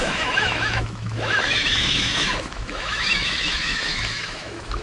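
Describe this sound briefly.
Spinning reel being cranked, reeling in the line and lure.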